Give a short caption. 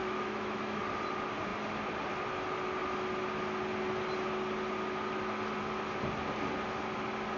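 205-series electric train running at a steady speed, heard inside the motor car: the external-fan MT61 traction motors give an even hum with several steady whining tones over rumbling wheel-on-rail noise. A few short knocks come from the running gear.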